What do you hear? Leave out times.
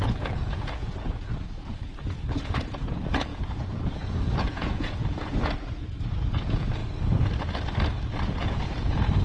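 Mountain bike being ridden down a rough dirt trail: the bike clatters and knocks irregularly over bumps, over a steady low rumble of wind on the microphone.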